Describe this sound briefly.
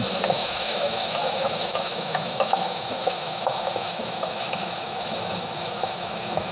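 Onions and celery sweating in butter in a stockpot, a steady sizzle, with a wooden spoon stirring and scraping through them.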